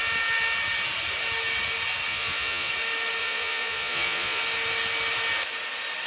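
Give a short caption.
CNC router spindle running and its cutter milling a wooden pattern during a finishing pass.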